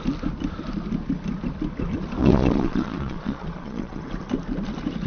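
Boat's outboard motor running steadily at low speed, with a louder rushing swell a little before the middle.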